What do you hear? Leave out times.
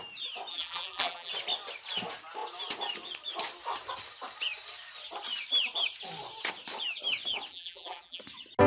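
Chickens clucking: many short high calls, with scattered sharp clicks.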